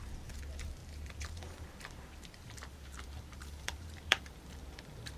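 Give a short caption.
A pitbull–German Shepherd mix chewing raw meat close to the microphone, with scattered sharp crunches and clicks.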